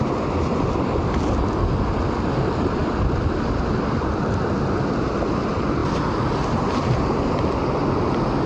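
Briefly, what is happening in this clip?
Fast river water rushing through a riffle and rapids, a steady loud wash, with wind buffeting the microphone.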